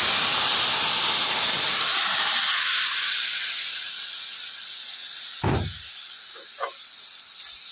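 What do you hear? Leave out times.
Cooked pumpkin curry poured into hot coconut-oil tempering in an aluminium kadai.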